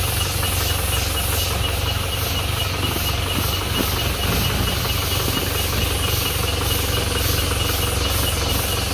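A 4x4 off-road vehicle's engine running steadily as it crawls forward, with insects chirring in a fast steady pulse over it.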